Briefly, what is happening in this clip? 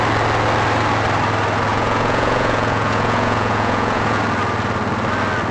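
ATV engine running steadily in low-range gear as the quad wades slowly through flood water, a constant loud drone.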